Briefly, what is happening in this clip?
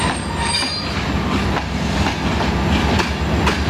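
A departing diesel-hauled passenger train's coaches rolling past and drawing away, their wheels clacking in repeated short clicks over the rail joints above a steady low hum.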